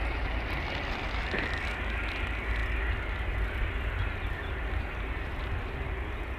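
Airbus A330-343E's Rolls-Royce Trent 700 engines at taxi thrust: a steady jet hum with a low rumble underneath.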